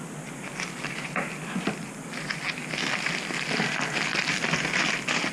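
Plastic bubble wrap crinkling and crackling in the hands as it is unwrapped from a small folding knife. The crackles are scattered at first and come thicker in the second half.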